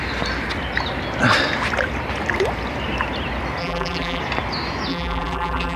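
Steady rush of river water, with a few short splashes as a hooked asp is drawn on its side through the shallows to the bank; the loudest splash comes about one and a half seconds in.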